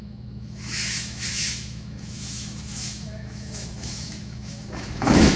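Judo breakfall on tatami mats: one loud slap and thud about five seconds in as the thrown partner lands from a sacrifice throw in Nage no Kata. Before it, soft sliding of feet on the mats and rustling of the judo uniforms as the pair close in and grip.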